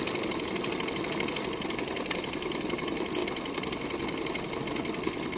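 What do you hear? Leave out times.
Old film projector running.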